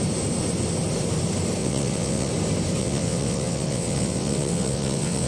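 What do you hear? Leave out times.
Single-engine propeller plane's engine and propeller droning steadily, heard inside the cockpit, with a thin high whine over it, as the plane descends on approach to land.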